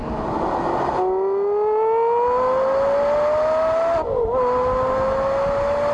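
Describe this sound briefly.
Lexus LFA's naturally aspirated V10 heard at the exhaust while driving.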